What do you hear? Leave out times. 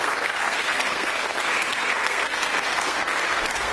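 Audience applause.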